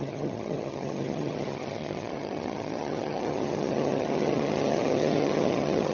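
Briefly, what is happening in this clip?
Surf breaking on the shore, with wind rushing over the microphone.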